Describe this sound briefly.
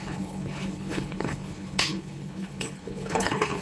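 A steady low hum in a small kitchen.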